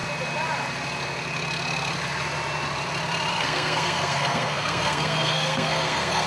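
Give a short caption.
Toyota FJ40 Land Cruiser's engine running at low revs as it crawls over creek rocks, growing slightly louder.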